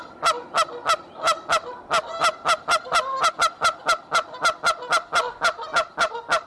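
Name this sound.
goose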